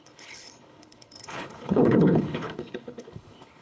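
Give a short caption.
Spinning reel being cranked against a large hooked fish, its gears and drag clicking and running as the fish pulls line.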